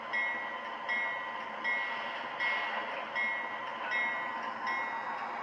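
The onboard sound system of an MTH model BNSF diesel locomotive ringing its bell steadily, about eight strokes, over the model's engine sound and the rumble of its wheels rolling on the track.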